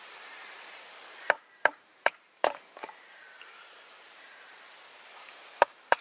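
A wooden baton striking the spine of a bushcraft knife to split a short length of wood into kindling: four sharp knocks in quick succession, a pause of about three seconds, then three more near the end.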